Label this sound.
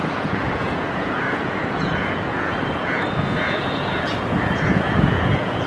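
crow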